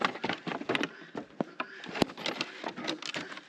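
Wooden pallet boards knocking and clattering as a pallet gate is wrenched loose and moved, a rapid, irregular run of sharp wooden knocks.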